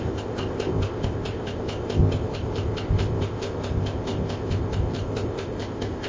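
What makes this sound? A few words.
ticking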